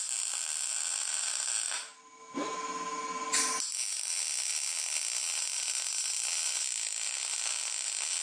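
MIG welder arc running on a galvanized EMT conduit steering wheel: a short bead of about two seconds, then after a brief pause a longer steady bead of about five seconds. At times it sounds a little raspy and popping, caused by the zinc coating on the conduit burning off.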